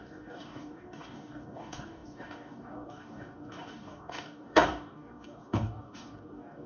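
Two sharp knocks about a second apart, a little past halfway, as spice containers are set down on a glass-ceramic cooktop, over a faint steady hum.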